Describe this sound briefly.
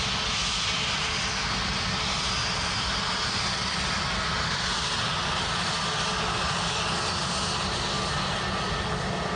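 Airbus A320neo's CFM LEAP-1A26 turbofan engines running as the airliner moves past on the runway: a steady jet roar with a hiss and a few steady whining tones.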